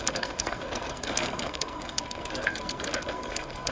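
Electric trike's motor running with a steady high whine while riding on pavement, over a fast, uneven ticking and low rolling noise.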